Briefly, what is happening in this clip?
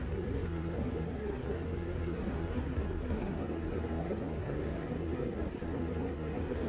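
Hyundai Robex 290LC excavator's diesel engine running close up with a steady low drone as the machine works its boom and digs.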